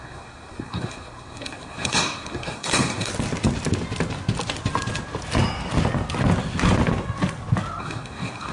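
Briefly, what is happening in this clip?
Irregular knocks, taps and crackles from stiff birch bark being handled and pressed by hand.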